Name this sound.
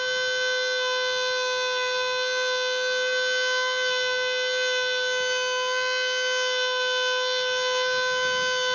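warning siren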